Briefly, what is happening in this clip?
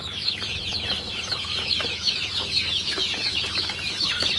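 A flock of young chickens peeping as they feed: a dense, continuous chorus of many overlapping high chirps, with a few brief sharp knocks.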